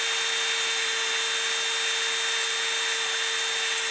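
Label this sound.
rotary tool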